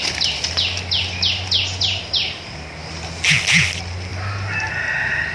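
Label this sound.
broom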